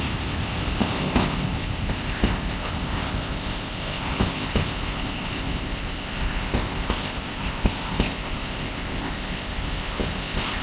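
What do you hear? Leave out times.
Container freight train's wagons rolling steadily past, wheels on the rails giving a continuous low rumble with scattered clicks.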